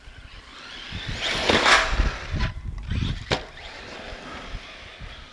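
Brushless 4WD RC truggy driving hard across rough yard ground: motor and tyre noise builds to its loudest about one and a half seconds in, followed by two sharp knocks as the truck bounces over the ground, then settles as it runs off into the distance.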